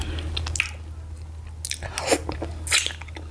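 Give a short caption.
Close-miked wet eating sounds of garri fufu and ogbono soup eaten by hand: scattered sticky smacks and clicks of chewing and of licking soup off the fingers. A steady low hum runs underneath.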